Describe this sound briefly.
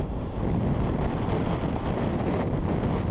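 Wind buffeting the microphone of a camera carried by a skier on a downhill run, with skis hissing over hard-packed snow.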